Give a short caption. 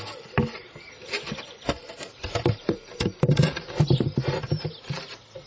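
Outdoor bankside recording of rustling and sharp irregular clicks, loudest in two bouts. Birds call in the background with short high chirps and a few low cooing notes.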